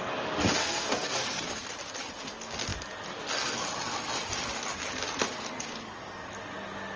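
Shark upright vacuum cleaner running over carpet and sucking up small hard debris, which rattles and clicks through the nozzle and hose, with a few louder crackles.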